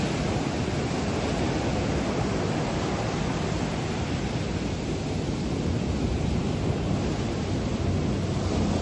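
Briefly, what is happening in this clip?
Surf breaking and washing up the beach as a steady wash of noise, with wind buffeting the microphone.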